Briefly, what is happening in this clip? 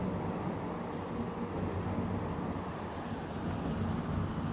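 Thunder rumbling.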